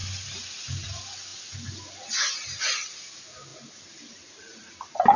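Food sizzling in hot cooking oil in a pan, the hiss slowly dying down. Two short scratchy sounds come near the middle, and a sharp knock near the end.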